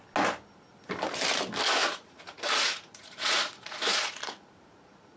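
A large plastic shopping bag and the plastic packets inside it crinkling and rustling as they are rummaged through and handled: one short sharp rustle, then about five crinkles in a row.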